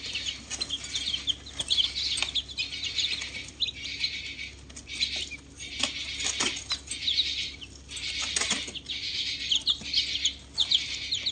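Several newly hatched chicken chicks peeping continuously, a busy run of short, high chirps, with a few light clicks and rustles among them.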